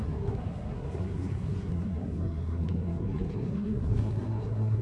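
2002 Van Hool AG 300 T articulated trolleybus running: a steady low rumble, with a faint tone rising slowly in pitch from about two seconds in.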